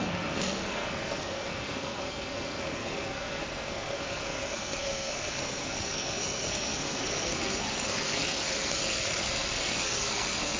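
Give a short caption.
Coal pouring out of the open bottom-discharge doors of BOBR hopper wagons onto a track-hopper grating: a loud, steady rushing noise, with a faint steady hum under it.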